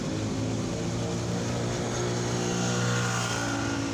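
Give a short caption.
Daihatsu Ayla's 1.0-litre three-cylinder engine and tyre noise heard from inside the cabin while driving: a steady drone with a few brief rushes.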